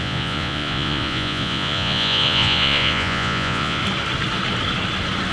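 HO scale model freight train running past on the track: a steady rolling noise of small metal wheels on rail, swelling a little about two to three seconds in.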